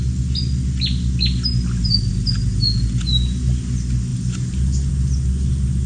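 A bird calling a series of about nine short, high chirps, each sliding slightly down, over the first three and a half seconds, with a steady low rumble underneath.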